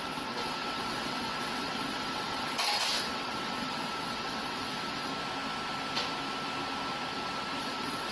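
Steady background hiss with a thin, high, steady whine, broken by a short breathy rush about two and a half seconds in, a faint click, and a smaller breathy rush near the end, typical of a person breathing out.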